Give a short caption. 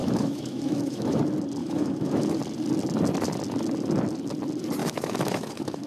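Bicycle ridden over rough ground: a steady tyre rumble with frequent clatters and knocks over bumps, and wind on the microphone.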